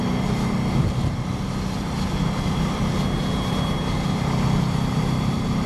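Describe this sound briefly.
1966 Porsche 912's air-cooled flat-four engine running steadily at freeway cruise, heard from inside the cabin, with a few brief knocks along the way.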